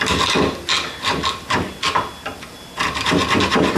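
Small round file rasping on mild steel, quick short strokes at about four or five a second, with a short pause in the middle, as it opens up the curved slot of a steam engine's expansion link.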